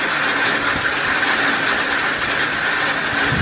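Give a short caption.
A steady, engine-like drone.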